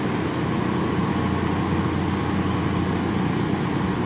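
Steady background drone and hiss with a low hum, unchanging throughout, with no speech over it.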